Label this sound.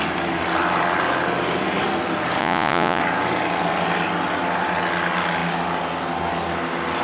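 engine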